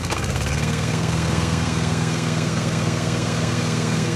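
Small engine running steadily with a fast even pulse; it swells up over the first second, then holds.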